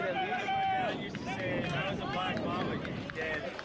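Several men's voices shouting and calling out over one another on a softball field, some calls held long, with no clear words.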